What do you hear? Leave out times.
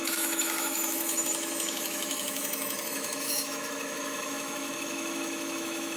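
Bandsaw cutting a curve through a timber board that has been relief-cut: a steady machine hum under a hissing cutting noise. The noise swells and eases as the wood is fed into the blade in short stretches.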